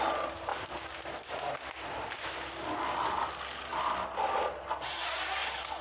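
Waratah H414 harvester head feeding a felled pine stem through its rollers, the delimbing knives stripping the branches with crackling and snapping, over the steady hum of the machine's engine.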